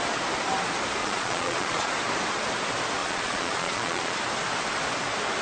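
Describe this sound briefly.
Heavy rain pouring steadily, a dense even hiss of downpour hitting the pond's surface.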